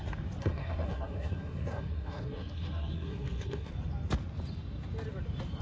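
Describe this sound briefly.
Distant voices of several people calling and talking across an open ground, over a steady low rumble, with a few sharp knocks.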